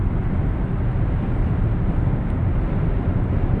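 Steady road and engine noise of a car moving along a highway, heard from inside the cabin.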